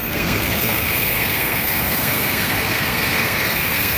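A Tokaido Shinkansen bullet train passing at speed: a loud, steady rushing noise that comes up sharply just after the start, with a steady high whine above it.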